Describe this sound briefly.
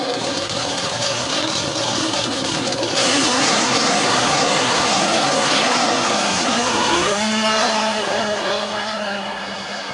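Pontiac Super Stock drag car's engine held at high revs on the starting line.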